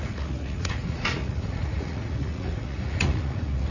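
Wood fire under a wok crackling, with a few scattered sharp pops over a steady low rumble.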